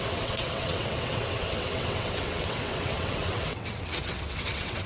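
Heavy rain pouring onto a tiled rooftop terrace, a steady hiss. About three and a half seconds in it gives way to irregular crinkling of a plastic bag around a wrapped gift box.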